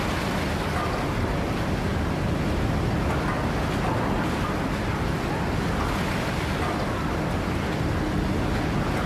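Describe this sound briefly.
1858 R. W. Hawthorn beam pumping engine running under steam, giving a steady, even hiss and rumble of steam and machinery.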